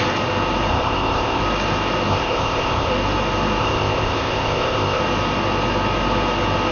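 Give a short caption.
Steady background hum with several fixed tones, like a fan or air conditioner running, at an even level throughout.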